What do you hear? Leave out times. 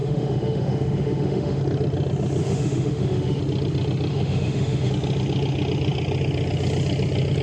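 Fishing boat's engine running steadily as the boat travels, with water rushing past the hull.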